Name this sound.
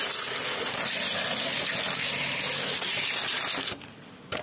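water spray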